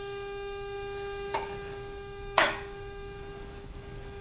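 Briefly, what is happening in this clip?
Air suspension exhausting its air.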